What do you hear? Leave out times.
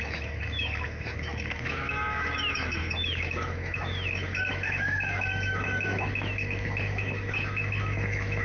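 Livestock yard ambience: bells jingling steadily.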